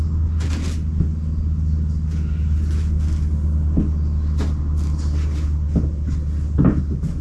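A steady low mechanical hum with scattered knocks and clatter over it; the loudest knock comes about six and a half seconds in.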